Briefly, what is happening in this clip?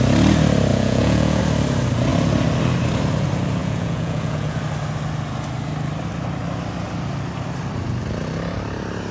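A Suzuki KingQuad 750 ATV's single-cylinder engine running as the quad drives through shallow water, with water splashing and spraying around the wheels.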